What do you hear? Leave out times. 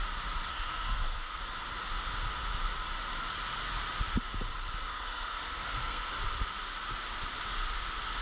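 Steady rush of an underground waterfall, with a few light clicks and knocks.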